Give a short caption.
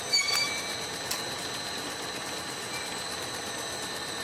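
Compound air bubble film production machine running.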